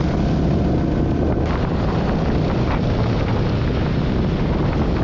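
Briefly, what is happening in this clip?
Small motorcycle engines running at trail-riding speed.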